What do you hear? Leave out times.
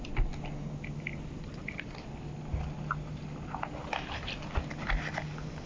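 Feral hogs grunting in short, scattered calls.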